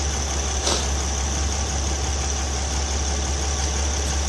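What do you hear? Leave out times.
Honda Odyssey engine idling steadily with the air conditioning on, while the A/C system is charged with R-134a refrigerant.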